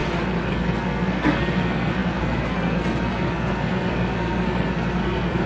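A steady mechanical hum with hiss, unchanging throughout, of the kind a fan or air conditioner running in a room gives.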